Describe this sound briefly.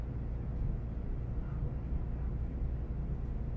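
Airport apron bus driving, a steady low rumble of its engine and tyres heard from inside the cabin.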